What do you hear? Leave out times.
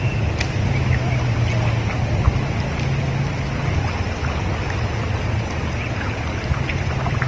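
Steady outdoor background noise with a low rumble.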